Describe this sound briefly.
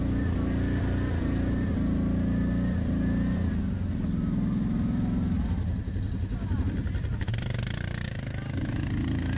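Quad (ATV) engines running close by, their engine speed rising and falling as the throttle is worked.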